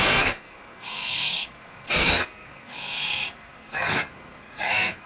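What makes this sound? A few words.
barn owl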